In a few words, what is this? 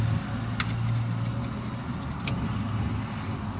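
vehicle, hand tools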